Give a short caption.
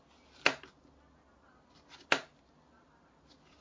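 Kitchen knife slicing through a strawberry onto a plastic cutting board.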